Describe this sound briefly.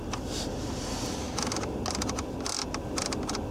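Repeated clicks of the Skoda Octavia II's climate control buttons and rotary knobs being pressed and turned, over a steady hum of the ventilation fan inside the car's cabin.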